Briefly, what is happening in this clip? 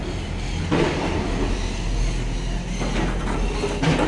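A steady low mechanical hum from a running motor, with several louder swells of noise over it.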